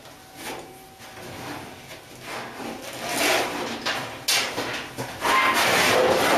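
Roper clothes dryer's metal drum scraping and bumping against the cabinet as it is worked loose and pulled out. There are a few light knocks at first, a sharp knock a little past halfway, and the loudest scraping in the last two seconds.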